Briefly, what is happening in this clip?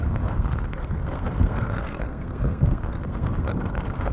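Wind buffeting the microphone, with the crinkling rustle of plastic and kite fabric handled close by as a kite is packed into its bag.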